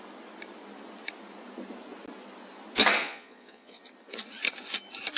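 A single shot from an Air Arms S510 Ultimate Sporter .177 pre-charged air rifle about two and a half seconds in: one sharp crack with a short tail. About a second later comes a quick run of sharp clicks and rattles.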